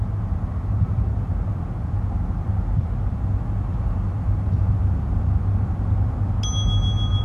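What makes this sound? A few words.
bell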